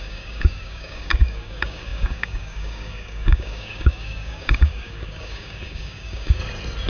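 Footsteps crunching on snow at an uneven walking pace, about one to two steps a second, over a steady low rumble.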